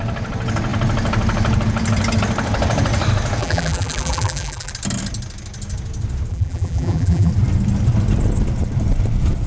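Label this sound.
roller coaster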